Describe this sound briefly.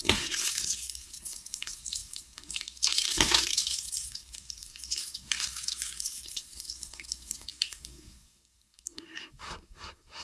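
Water poured from a glass over a plate of black bean instant noodles and worked in with chopsticks to loosen the sauce.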